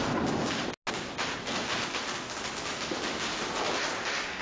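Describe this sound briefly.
Fireworks going off at close range: a dense crackling and hissing.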